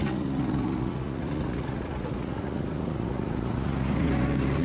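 A mini bike's small engine running as the bike rides past and away down a road, growing a little louder again about four seconds in.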